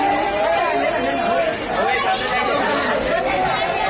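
Several men talking and calling out over one another, a loud jumble of voices.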